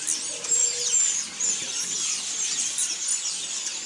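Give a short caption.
Outdoor nature ambience of birds and insects.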